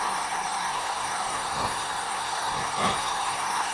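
Electric heat gun running steadily, its fan blowing hot air with an even rushing hiss over a faint low hum.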